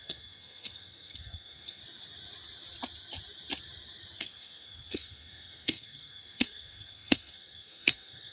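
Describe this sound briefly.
Insects trilling steadily at a high pitch.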